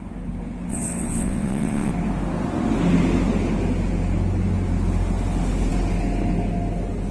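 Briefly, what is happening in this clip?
Class 175 diesel multiple unit running past along the platform: a steady low diesel rumble with a faint whine that grows louder as the train comes alongside.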